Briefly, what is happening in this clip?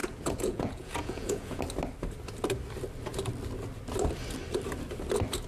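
Irregular small clicks and taps of a hand and metal and plastic parts being handled deep in a car engine bay, as the turbo diverter valve is worked loose by feel.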